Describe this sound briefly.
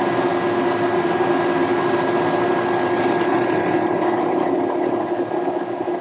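Houfek three-head conveyor machine running steadily, a loud machine noise with a constant hum tone from its motors and moving feed belt as oak boards pass under the heads. The sound fades and returns abruptly several times.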